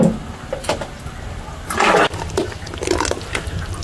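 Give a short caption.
Hot malt liquid being scooped from a large pot and poured into an enamel bucket.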